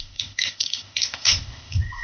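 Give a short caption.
Foil trading-card pack being torn open and handled.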